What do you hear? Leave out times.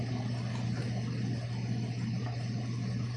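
A steady low hum, like a running appliance or fan, with a few faint clicks.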